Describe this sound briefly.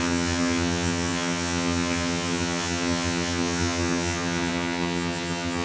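Global M4 street sweeper running along a curb: a steady engine drone under the continuous hiss of its spinning gutter broom scrubbing dust and debris off the pavement.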